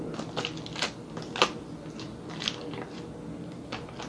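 Tight plastic wrap being picked at and peeled off a small bottle: faint, scattered crinkles and crackles, with a sharper crackle about one and a half seconds in.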